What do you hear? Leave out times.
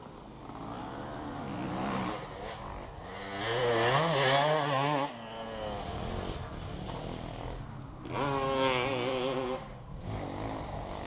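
Off-road motorcycle engines revving up and down on a dirt track.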